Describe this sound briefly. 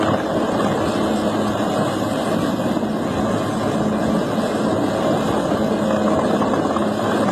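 Helicopter engine and rotor running steadily, a loud continuous noise that holds constant throughout.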